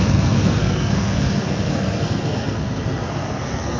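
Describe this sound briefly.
Steady rumble of airliner jet engines at low thrust as the aircraft taxi on the airfield.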